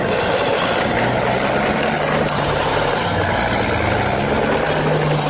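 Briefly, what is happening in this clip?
Plastic wheels of a towed convoy of toy dump trucks rolling over concrete paving blocks: a steady rattling rumble with small clicks, under a faint low hum.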